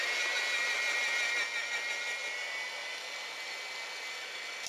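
Presto Salad Shooter's electric motor running with a steady high whine as a carrot is pushed through its slicing cone. It starts suddenly, is louder for the first two and a half seconds and then a little quieter, and stops with a click near the end.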